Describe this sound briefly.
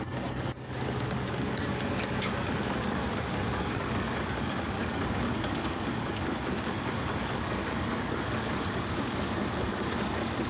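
Komatsu compact excavator's diesel engine running steadily as the machine works.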